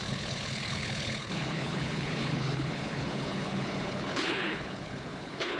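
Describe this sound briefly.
The 6.7 L Power Stroke turbo-diesel V8 of a 2019 Ford F-350 idling steadily just after start-up, its fuel system freshly primed after a fuel filter change.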